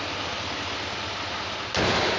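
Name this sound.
car hood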